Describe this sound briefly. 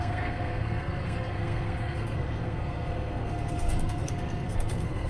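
John Deere tractor's engine running steadily as it drives along a snowy trail, with a steady whine over a low rumble.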